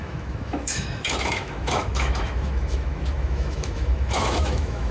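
Wire grill grates clinking and scraping against each other and the rim of a metal charcoal grill as they are laid over the coals: several short metallic scrapes, the longest about four seconds in.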